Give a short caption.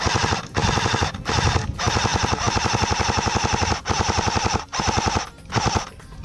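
Airsoft electric rifle firing on full auto: about ten rapid bursts with short gaps between them.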